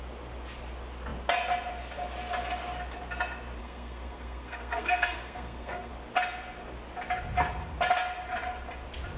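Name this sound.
metal clanking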